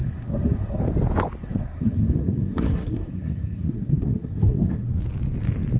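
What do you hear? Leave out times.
Strong, gusty wind blowing across the microphone: a deep, rumbling rush that rises and falls with each gust.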